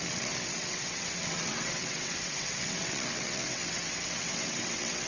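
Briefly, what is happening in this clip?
HDPE/LDPE plastic bottle washing line running: a steady industrial noise of motors and processing machinery with a low hum underneath.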